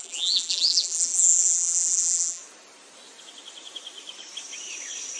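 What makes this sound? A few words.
bird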